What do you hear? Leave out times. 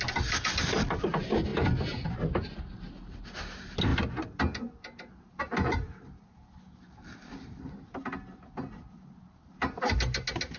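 Hands working a copper gas pipe and its brass compression fitting with spanners.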